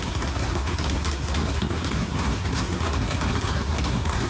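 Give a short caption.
A loud engine running steadily at an even speed, with no rise or fall in pitch.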